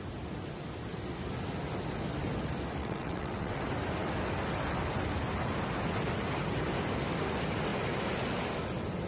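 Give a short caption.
Ocean surf breaking and washing up a sandy beach.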